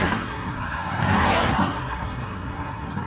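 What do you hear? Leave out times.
Road traffic passing the stopped car.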